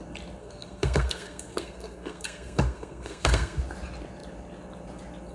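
People eating crispy fried chicken: scattered wet crunches and smacks of biting and chewing, the loudest about half a second in and again around three seconds in.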